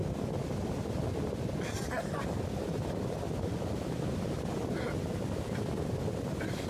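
Wind buffeting the microphone in a steady low rush, over waves breaking on a beach.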